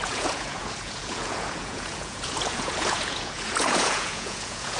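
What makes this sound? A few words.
waves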